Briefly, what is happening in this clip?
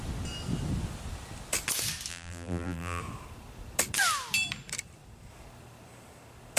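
Shots from a .22 Air Venturi Avenger PCP air rifle.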